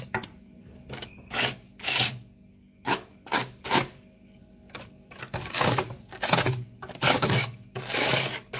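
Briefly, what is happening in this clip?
Thick frost and ice being scraped off the inside walls of a freezer.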